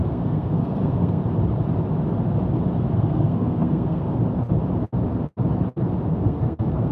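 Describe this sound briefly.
Steady low rumble of a car's road and engine noise, heard from inside the cabin while driving through a road tunnel.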